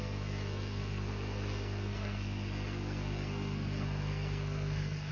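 Steady low machine hum made of several fixed pitches, dipping briefly near the end.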